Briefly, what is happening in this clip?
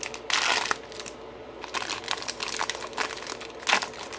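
Foil wrapper of a Topps Holiday baseball card pack being torn open and crinkled as the cards are pulled out: a run of crisp crackles.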